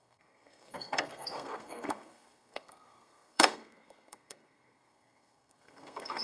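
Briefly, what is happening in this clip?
Plastic toys being handled.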